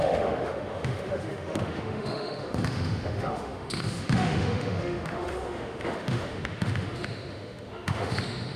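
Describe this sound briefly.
Basketballs bouncing on a gym floor, each bounce echoing in the large hall, over background voices.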